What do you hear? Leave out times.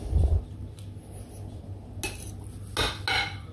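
A metal knife clinking and scraping against a glass baking dish while a baked broccoli casserole is cut, in irregular clusters of sharp clinks with quieter gaps between.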